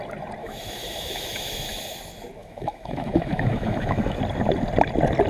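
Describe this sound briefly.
Scuba diver breathing through a regulator underwater.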